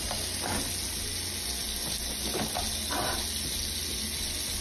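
Kitchen tap running a steady stream of water into the sink, with a few light knocks over it.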